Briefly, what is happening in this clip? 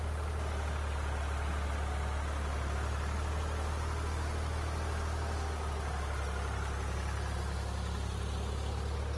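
Ford 4610 tractor's three-cylinder 3.3-litre diesel engine running steadily under load while pulling a disc plough through the soil, a steady deep engine note.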